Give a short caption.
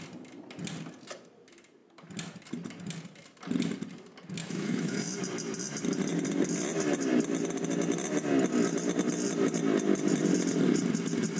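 Two-stroke motorcycle engines.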